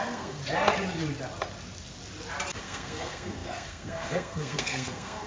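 Hot oil sizzling in a large karahi where hilsa fish is being fried, with a few sharp clinks of a metal spatula against the plate and pan as the fried pieces are served out.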